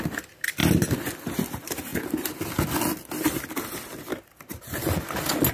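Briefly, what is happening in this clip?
Irregular rustling and crinkling with light knocks and clicks: plastic packaging and parts being handled and rummaged through.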